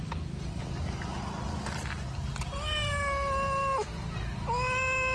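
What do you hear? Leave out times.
Tabby cat meowing in long, drawn-out cries that hold a steady pitch.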